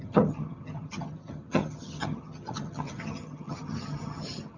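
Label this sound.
handling noise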